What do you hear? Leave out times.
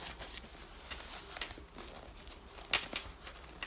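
Hands handling a padded nylon camera bag: fabric rubbing and scraping, with short zipper-like rasps scattered through.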